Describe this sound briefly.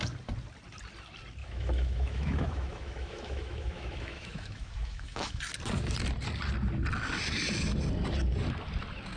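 Water sloshing and splashing around a small boat being worked through shallow water, with a steady low rumble and a few sharp knocks.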